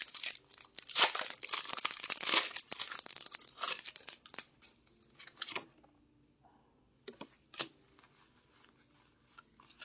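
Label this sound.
booster pack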